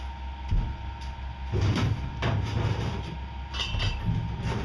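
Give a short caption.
Plywood shipping crate being taken apart by hand: scattered knocks and thumps of loose wooden panels.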